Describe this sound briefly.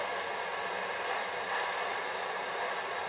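Hand-held gas torch burning with a steady hiss, its blue flame heating a fishing jig head for powder painting.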